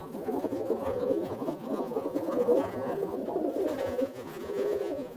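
Several domestic pigeons cooing in a small wooden loft, their low, wavering coos overlapping continuously.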